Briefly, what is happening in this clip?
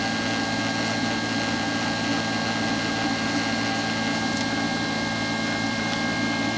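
Steady in-flight cabin noise of a Boeing 767-300ER after takeoff: the jet engines' even drone and rushing air, with a couple of steady high whining tones running through it.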